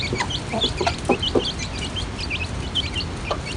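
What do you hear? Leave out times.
A hen with her brood of young chicks feeding on mealworms: many short, high peeps from the chicks throughout, with a few low clucks from the hen.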